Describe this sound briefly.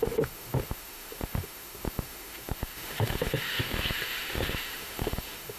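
Close rustling and crackling handling noise as gloved hands gather up paraglider lines among brushing rapeseed stalks.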